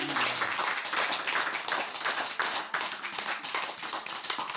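A small group of people applauding by hand, a dense patter of claps that thins slightly toward the end.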